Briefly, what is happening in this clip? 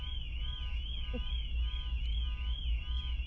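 A car alarm going off.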